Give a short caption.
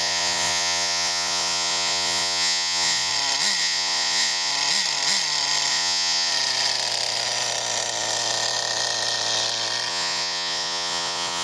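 Small two-stroke nitro glow engine of a radio-controlled truck running steadily at idle, restored after six years in storage.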